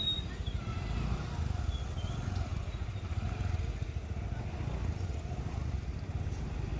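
Motorcycle riding along a road: steady engine and road noise under a low, fluttering wind rumble on the microphone.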